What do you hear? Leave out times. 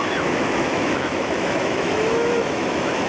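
Steady noise of ocean surf on the beach.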